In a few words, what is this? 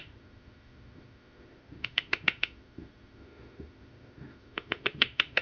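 cat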